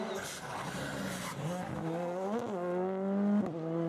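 Ford Fiesta rally car's engine coming off the throttle for a bend, with two short noisy bursts, then accelerating hard. The revs climb and drop at upshifts about two and a half and three and a half seconds in, and it is loudest just before the second shift.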